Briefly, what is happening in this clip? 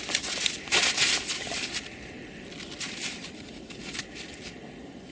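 Dogs digging in crusty snow and frozen ground.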